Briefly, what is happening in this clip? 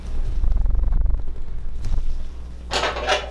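Low rumbling handling noise from a camera being moved and repositioned, in two spells.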